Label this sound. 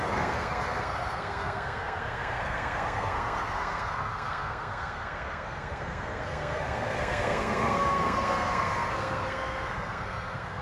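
road traffic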